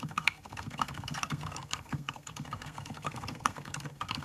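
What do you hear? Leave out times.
Continuous fast typing on an Mstone Groove T87A tenkeyless mechanical keyboard fitted with Gateron silent brown switches.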